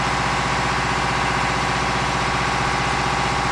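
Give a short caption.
An engine running steadily at constant speed, an even mechanical drone with a fine regular pulse.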